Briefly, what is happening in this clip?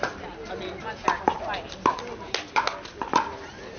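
Pickleball paddles hitting a hard plastic ball.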